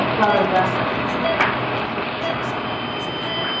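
Steady hiss and hum of operating-room background noise, with faint, muffled voices and a brief spoken "Да?" near the start.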